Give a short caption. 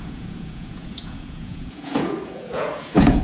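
Kitchen handling noises at a gas stove.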